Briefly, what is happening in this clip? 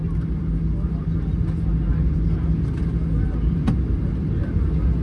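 Boeing 737-800 cabin noise while taxiing: a steady low rumble from the jet engines at taxi power.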